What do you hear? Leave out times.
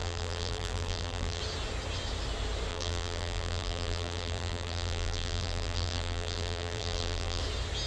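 Cicadas buzzing in a steady, high-pitched pulsing chorus over a steady low rumble.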